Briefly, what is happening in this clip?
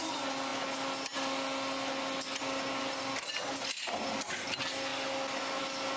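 Coil-spring forming machine running as it winds steel wire into a spring.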